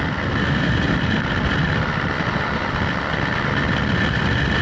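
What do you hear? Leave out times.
Weight-shift microlight trike in flight.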